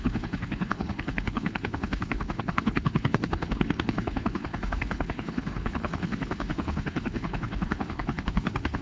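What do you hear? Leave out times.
Helicopter in flight.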